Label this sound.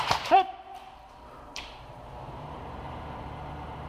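airsoft gun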